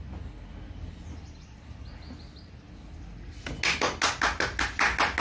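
Steady low background noise, then about three and a half seconds in, hands clapping quickly and evenly, about six claps a second.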